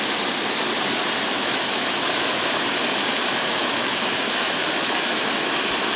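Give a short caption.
Creek water rushing steadily over a small cascade, an even, unchanging rush of water.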